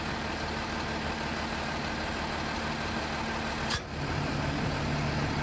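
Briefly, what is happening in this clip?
Tiffin motorhome's diesel engine idling steadily.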